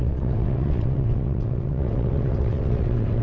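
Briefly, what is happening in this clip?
A boat's engine running steadily, a continuous low drone that holds an even pitch.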